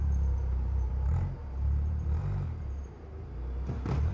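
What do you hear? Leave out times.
Forklift clamp truck's engine revving up and falling back again and again while it works, its hydraulics lifting and clamping pallet loads.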